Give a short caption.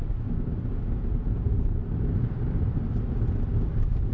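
Steady low road rumble and engine hum heard inside the cabin of a Suzuki Hustler kei car.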